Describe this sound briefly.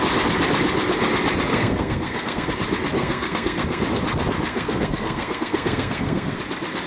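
Kaman HH-43 Huskie helicopter running on the ground, its engine and intermeshing twin rotors turning: a loud, steady whine over a rapid rhythmic rotor beat.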